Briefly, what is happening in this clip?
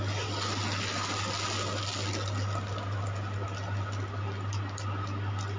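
Low steady hum with faint rustling and a few light clicks.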